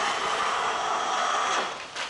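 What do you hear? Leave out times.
Smoothing plane with a freshly honed, cambered blade taking shavings along a wooden board.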